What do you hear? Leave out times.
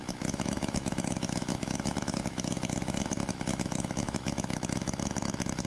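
12 cc inline four-cylinder model engine, a replica of the Holt 75, running steadily with rapid, even firing.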